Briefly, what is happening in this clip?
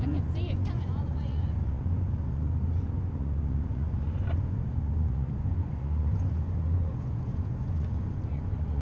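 Boat engine running with a steady low hum, under water and wind noise.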